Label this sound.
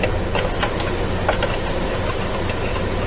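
tool scraping metal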